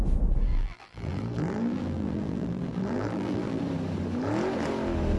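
Car engine revving up and down in several rising and falling sweeps, after a brief cut-off of steady in-cabin road rumble about a second in.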